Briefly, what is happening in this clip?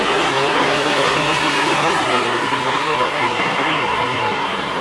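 New Holland T7.230 tractor pulling a high-sided trailer across a field, driving past.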